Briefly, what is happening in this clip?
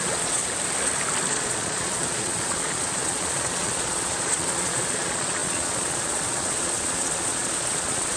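Steady rush of a wide, fast stream pouring over boulders in small cascades and mini-waterfalls.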